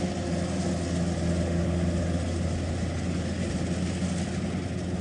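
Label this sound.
combine harvester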